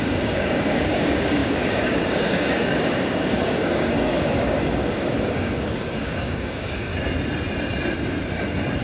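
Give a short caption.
Freight train passing close by: an ÖBB Taurus electric locomotive hauling a long train of enclosed double-deck car-transport wagons.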